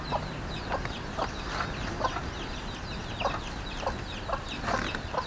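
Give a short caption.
Chickens clucking on and off, mixed with the crackle and rustle of coconut-leaf strips being woven by hand.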